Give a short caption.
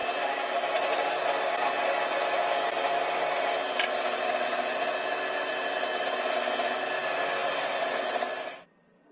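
Woodworking machine with a horizontally mounted chuck and a 3/8-inch drill bit boring into a pine strip.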